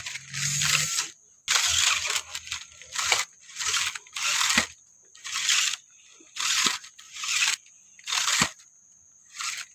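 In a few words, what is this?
RC car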